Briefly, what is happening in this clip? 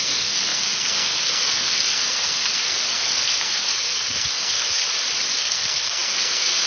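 Thunderstorm: heavy rain falling steadily on pavement, with low rolls of thunder.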